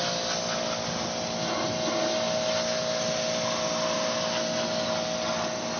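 Steady whirring machine noise with a constant whine over a rushing hiss, switching in suddenly and then running evenly.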